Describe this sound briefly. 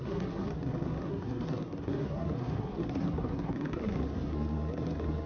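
Tracked armoured personnel carrier driving across rough ground, heard from on top of its hull: a steady, loud mix of diesel engine and running-gear noise.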